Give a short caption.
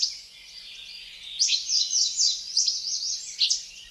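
Birds singing in a steady chorus: quick chirped and trilled phrases of rapid repeated notes, following one another with hardly a pause.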